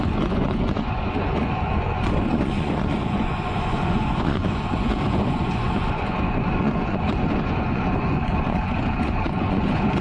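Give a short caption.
Steady rush of wind on the microphone and tyre noise from a Focus Izalco Max road bike ridden at about 40 km/h on smooth asphalt.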